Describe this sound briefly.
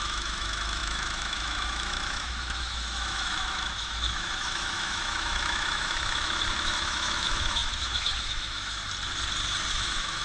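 Go-kart engine running at racing speed, heard on board the kart, with tyres squealing on the indoor track through the corners. The engine note rises and falls as the kart brakes and accelerates.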